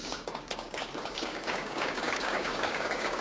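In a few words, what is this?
applause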